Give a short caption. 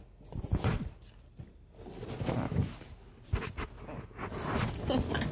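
Alaskan Malamute chewing and tearing a cardboard box: irregular scraping and crackling of cardboard, with dull knocks as the box shifts on the floor.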